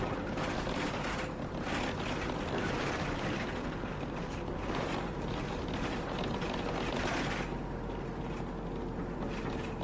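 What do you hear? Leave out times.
Inside a moving city route bus.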